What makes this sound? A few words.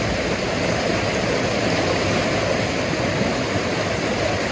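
stream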